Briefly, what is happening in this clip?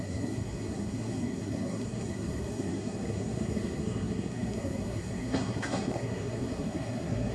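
A JR 103 series electric commuter train pulling out of the station. It starts as a low rumble.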